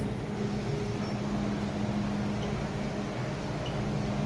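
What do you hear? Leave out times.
Steady low mechanical hum on an underground metro platform.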